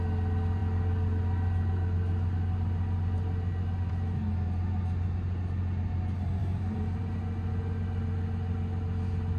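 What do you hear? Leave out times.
Cummins 6.7 diesel running steadily to power the truck-mounted crane's hydraulics while the boom is raised: a steady low drone with higher tones that shift a few times.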